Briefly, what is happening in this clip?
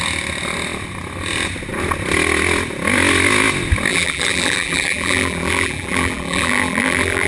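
Race quad's engine heard from onboard, revving up and dropping off again and again as it rides a rough dirt trail, with rattling and scraping from the machine.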